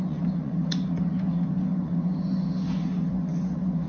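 A steady low hum, with one faint click about a second in.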